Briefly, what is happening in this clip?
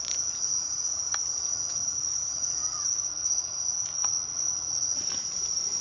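Steady high-pitched trilling of night insects.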